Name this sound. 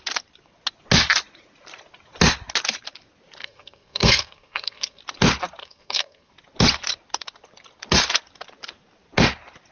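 axe chopping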